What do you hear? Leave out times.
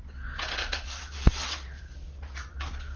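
Cat eating from a bowl.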